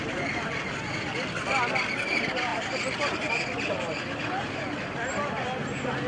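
A large walking crowd, with many voices talking over one another in a steady babble.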